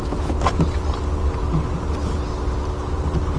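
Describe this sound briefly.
A steady low hum with a few faint taps and scratches of hand work, a pencil marking positions on the truck cab's window frame.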